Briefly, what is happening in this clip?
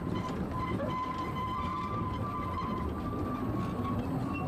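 Steady running rumble of the 1924 Wee Georgie Wood narrow-gauge steam locomotive heard from on board, with a high wheel-flange squeal that comes and goes as it rounds curves on the 610 mm gauge track.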